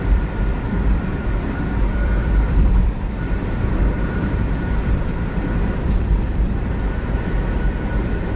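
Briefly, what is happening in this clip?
Steady low rumble of a car at motorway speed heard from inside the cabin: tyre roar on concrete pavement together with engine and wind noise, with a faint steady whine above it.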